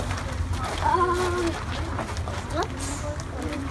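Scattered voices of a group of children, short remarks and a "what?", over a steady low rumble.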